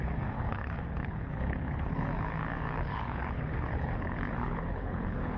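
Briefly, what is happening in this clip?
Polaris Sportsman 570 utility quad's single-cylinder engine racing over rough ground, its revs repeatedly climbing and dropping as it accelerates and backs off, over the rumble and rattle of the ride.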